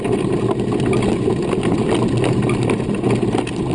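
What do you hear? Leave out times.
Running wheelchair's wheels rolling over a gravel dirt road.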